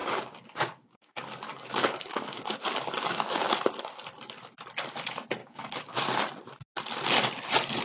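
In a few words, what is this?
plastic bag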